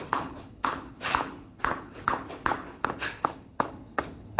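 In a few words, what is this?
hammer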